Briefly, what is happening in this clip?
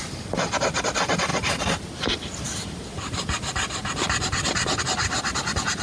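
Grey coloured pencil shading on paper: a fast, scratchy rubbing of many short back-and-forth strokes in long runs.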